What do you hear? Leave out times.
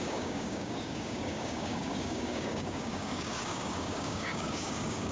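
Freight cars of a long mixed manifest train rolling past close by: a steady loud rumble and hiss of steel wheels on rail with clacks over the rail joints.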